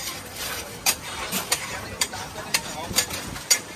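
Metal spatulas and ladles clinking and tapping against a large iron tawa in irregular sharp clicks, over a steady low rumble and background voices.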